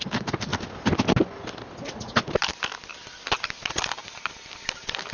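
A knife cutting down through a whole watermelon: the rind cracks and the melon splits open, heard as a run of sharp, irregular clicks and cracks.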